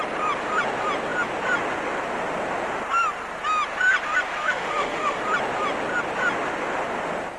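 A flock of gulls calling, many short overlapping squawks over a steady rushing background. It cuts off suddenly near the end.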